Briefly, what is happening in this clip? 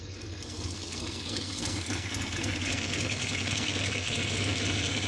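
1970 Opel GT's four-cylinder engine idling with a fast light clicking, which the owner hears at idle and says goes away at higher revs.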